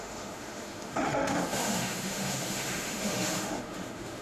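Marinated chicken pieces frying in oil in an aluminium pot on a gas stove, a steady soft sizzle, with a short loud burst of noise about a second in.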